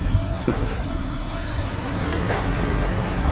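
Low, steady rumble of street traffic with wind buffeting the microphone, broken by two sharp knocks about a second apart near the start.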